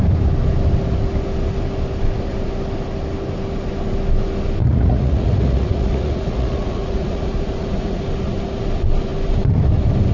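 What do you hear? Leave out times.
Aerial firework shells bursting at a distance.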